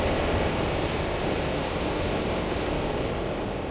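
Dense, surf-like wash of noise resynthesized by a phase vocoder from a smeared spectrogram image of a female voice, with no pitch or words left in it. It holds steady and eases off slightly near the end.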